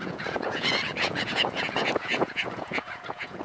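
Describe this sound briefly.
A flock of black-headed gulls calls harshly over the water as they mob for food, a dense din of overlapping cries.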